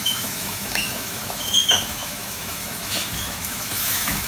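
Diced carrots and capsicum frying in oil in a metal pan, a steady sizzle with a few short, high squeaky chirps. A wooden spatula starts stirring them near the end.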